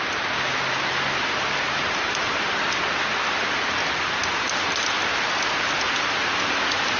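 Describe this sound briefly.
Fire burning in a metal barrel.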